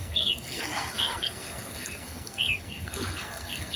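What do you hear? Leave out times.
Small waves lapping and washing against rocks and pebbles at the water's edge in irregular, quiet splashes, with a few short bird chirps scattered through.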